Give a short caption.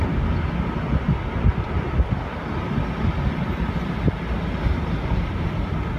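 Low rumble of a vehicle driving slowly, with wind buffeting the microphone in irregular gusts.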